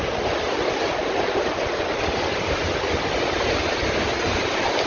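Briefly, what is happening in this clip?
Clear mountain river rushing and splashing over rocks and boulders in shallow rapids.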